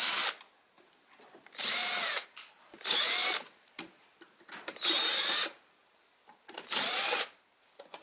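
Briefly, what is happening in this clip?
Cordless power screwdriver running in short bursts, about seventeen times, each run backing a screw out of a stereo amplifier's metal rear panel.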